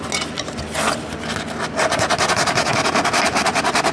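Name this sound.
sandpaper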